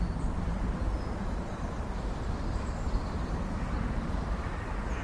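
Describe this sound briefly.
Small woodland birds singing and calling.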